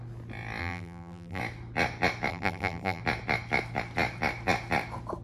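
Latex pig squeeze toy grunting as a hand presses it over and over: a fast, even run of oinks, about four or five a second from about two seconds in, with a louder one near the end.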